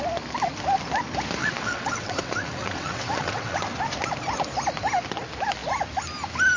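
Puppies whimpering and yelping: a stream of short, high cries that rise and fall, several a second at differing pitches.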